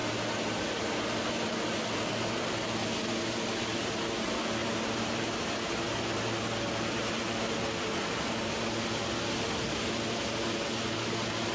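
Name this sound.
subway train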